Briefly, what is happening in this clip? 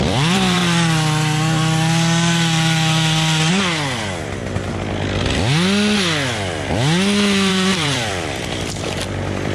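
Stihl top-handle chainsaw revving from idle to full throttle in repeated bursts as it cuts through pine limbs.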